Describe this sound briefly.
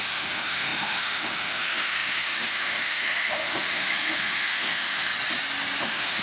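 Steady hiss of steam from NCB No. 49, a six-coupled saddle-tank steam locomotive, with steam blowing out low at its cylinders as it moves slowly.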